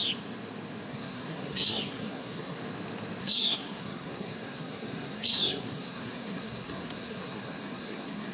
Soundscapes > Nature
Nighthawk before dawn Sony D100 MAY 21 2025 vTWO
The joy of recording audio is that you can set up a recorder, then go on and do other things like write, garden, wash dishes, heck, you can even participate in this wonderful hobby as you sleep! That is exactly - and happily - what happened to me recently. I set up my Sony PCM D100 and its built-in microphones oriented in X-Y in the weeds at the edge of a small town park. I then went to sleep. Imagine my great surprise the next morning then when I discovered I had " captured " one of my favorite sounds which, to me, is representative of summer: the call of the Common Nighthawk. The scientific name of this mosquito eater is Chordeiles minor. From what I could estimate from my timeline, about 2:30 in the morning this Nighthawk started flying slow circles around the park neighborhood and began its sad-sounding single note call. Enjoy this sound of summer!
Birds, Peaceful, Nature, Chordeiles, Chordeiles-minor, Overnight, Forest, Bird, Nighthawk, Park